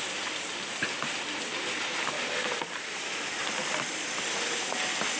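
A steady rushing hiss of outdoor ambience, with scattered sharp clicks and crackles.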